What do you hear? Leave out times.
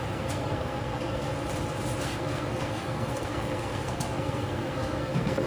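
Steady hum of a running air conditioning unit, with a few faint clicks and knocks.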